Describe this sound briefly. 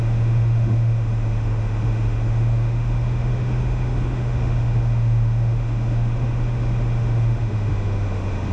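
Car driving on a snow-covered road, heard from inside the cabin: a steady low engine drone over a constant rush of tyre and wind noise.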